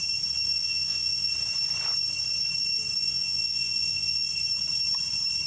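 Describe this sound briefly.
Loud, steady high-pitched whine of a cicada chorus, unbroken, with a low rumble underneath.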